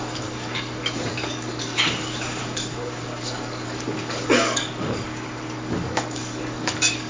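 Dishes and cutlery clinking at breakfast tables: scattered light clinks and knocks over a steady low hum.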